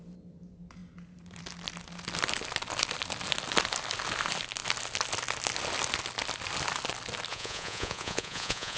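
A bag of chips being crushed under a hand: after a near-silent pause, a dense crackle of crinkling packet and crunching chips starts about one and a half seconds in and keeps on.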